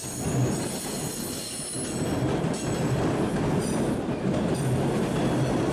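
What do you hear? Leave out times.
TTC T-1 subway train rolling past on surface track over a steady rumble. Its steel wheels squeal in high tones again and again, with clicking as the wheels cross rail joints.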